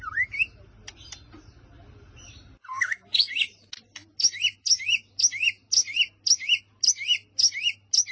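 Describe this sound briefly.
White-rumped shama singing loudly.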